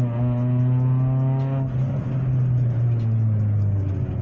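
Chevrolet Celta's 1.0 VHC-E four-cylinder engine, with a 4-into-1 header and a straight-through exhaust, heard from inside the cabin. Its pitch drops at a gear change right at the start and pulls again for about two seconds, then the note thins and sinks slowly as the throttle is eased.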